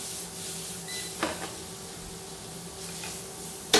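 Diced barramundi with shallots, garlic and chili sizzling in a frying pan, with a light metal clatter about one and a half seconds in. Near the end, two loud metal clanks from tongs striking the pan and pot.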